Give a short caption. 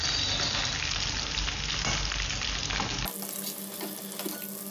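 Pre-boiled chicken pieces frying in hot oil in a wok, a steady sizzle with occasional clicks of a metal spatula turning the pieces.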